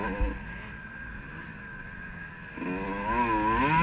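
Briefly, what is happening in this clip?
Onboard sound of a Kawasaki KX125 two-stroke single-cylinder motocross bike's engine, revving up and falling back again and again as the throttle is opened and shut around the track.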